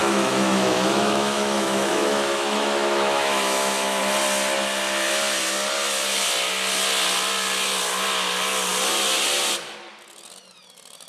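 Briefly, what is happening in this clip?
Two pulling-vehicle engines at full throttle in turn.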